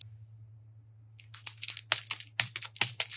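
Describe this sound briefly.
Plastic piping bags full of water beads crinkling in the hand and being snipped open with scissors, with the beads pouring out and spilling onto a glass dish of more beads. The crackling comes in long stretches with short pauses between them.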